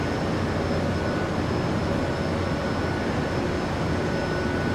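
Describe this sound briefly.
Steady car-assembly-hall noise: a constant hiss and hum of machinery and ventilation, with a few thin, steady whining tones over it.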